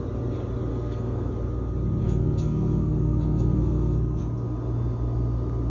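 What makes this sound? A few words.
hum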